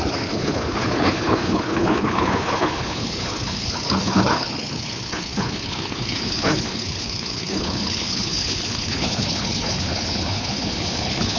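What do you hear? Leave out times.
Heavy diesel engine of a Hyundai 215 hydraulic excavator running continuously at work.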